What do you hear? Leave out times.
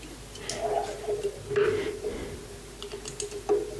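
Scattered light clicks and small scrapes of a screwdriver working the terminal screws of a panel indicator lamp, with the wires being handled.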